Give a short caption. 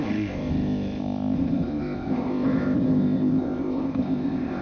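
KTM 300 EXC two-stroke enduro motorcycle engine under riding load, its pitch rising and falling over and over as the throttle is worked.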